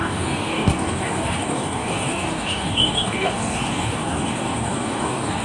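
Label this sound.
bird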